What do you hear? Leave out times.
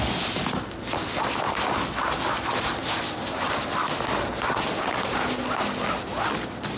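Rustling and crinkling as a nonwoven reusable shopping bag is handled on a plastic tablecloth and wiped down with a cloth.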